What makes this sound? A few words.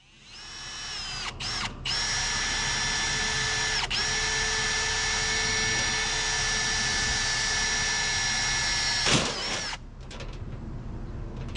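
power tool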